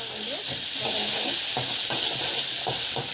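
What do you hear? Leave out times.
Chopped onion, dried red chillies and dal sizzling as they fry in hot oil in a pan, with a steel spoon scraping and stirring them continuously.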